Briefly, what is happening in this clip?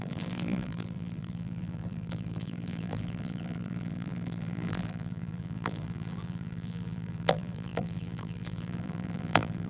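A boat engine running steadily with a low hum.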